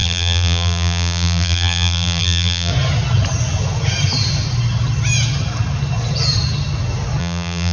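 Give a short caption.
Repeated high-pitched animal calls.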